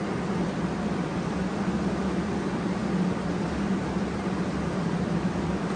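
Steady hum and hiss of a TriMet MAX light-rail car standing at the platform, its onboard equipment running while it waits to depart.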